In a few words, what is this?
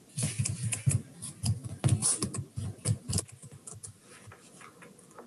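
clicking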